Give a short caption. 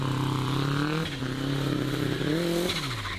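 Car engines revving hard while drifting.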